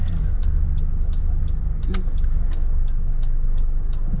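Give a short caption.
Steady low rumble of a car's engine and tyres heard from inside the cabin as it creeps through a car park.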